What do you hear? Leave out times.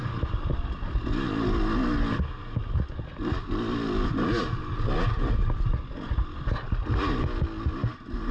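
Off-road motorcycle engine revving up and down over and over, with rattling and knocks from the bike on rough ground.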